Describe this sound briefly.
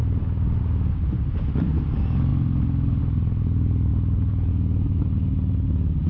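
Motorcycle engine running steadily at road speed, with a few brief knocks spread through it.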